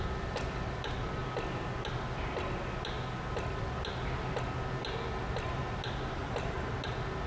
Poznam, Mateckiego str, apartment building, underground parking lot - automatic door mechanism
ticking of a automatic door opener. the cracking comes from the planks of the door that had been in the sun and were cooling down.